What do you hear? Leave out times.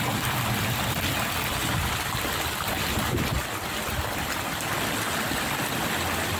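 Pool water jets spraying and splashing into the water, a steady rush of running water.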